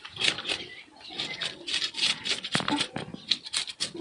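Scissors snipping the fins off a rohu fish: faint, crisp snips and crunches through fin and skin, one about half a second in, then a quick run of them from about two seconds on.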